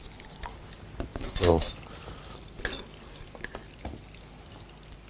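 A metal spoon stirring thick béchamel sauce in a stainless steel saucepan, clinking and scraping against the pan in scattered faint clicks. There is a brief voice sound about one and a half seconds in.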